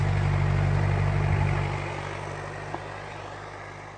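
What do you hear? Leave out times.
Old farm tractor's engine running steadily under load as it pulls a spring-tine cultivator through tilled soil.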